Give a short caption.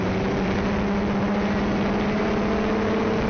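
Formula Ford racing car's 1600 cc Ford Kent crossflow four-cylinder engine, very loud from the cockpit, running hard at high revs.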